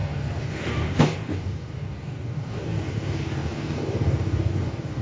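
Low, steady rumble of a running engine, with one sharp click about a second in.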